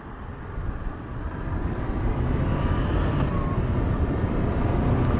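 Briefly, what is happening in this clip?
Wind rush and road noise on a motorcycle rider's microphone, over the engine of a 2013 Honda CB500F parallel-twin ridden at a steady cruising speed.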